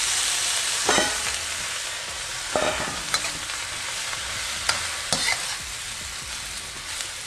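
Napa cabbage and bok choy sizzling in a hot wok, loudest just as the greens go into the oil. A metal spatula scrapes and clinks against the wok several times as they are tossed.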